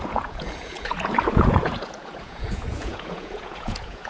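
Kayak paddling on a shallow creek: paddle blades dipping and splashing with water dripping, and a low thump about one and a half seconds in.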